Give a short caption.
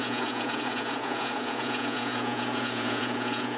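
Drill press running steadily while its Forstner bit bores a hole into an oak wheel disc, with light crackling of the cut.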